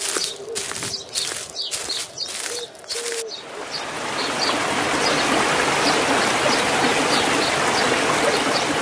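Footsteps on a forest floor of dry pine needles, about two steps a second. About three and a half seconds in, a rocky mountain stream rushing over stones takes over, fading near the end, with small birds chirping faintly throughout.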